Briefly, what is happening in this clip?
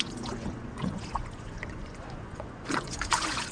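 Water lapping and sloshing against a plastic kayak hull.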